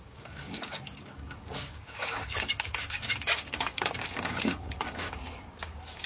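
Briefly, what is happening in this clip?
Live mud crabs and a kitchen knife being handled on a cutting board: scattered clicks, taps and scrapes of shell, claws and blade against the board, coming irregularly and in quick clusters.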